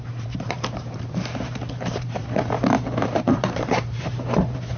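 Cardboard laptop box and its packaging being handled after opening: scattered crinkling, scraping and tapping, with a few sharper knocks in the second half.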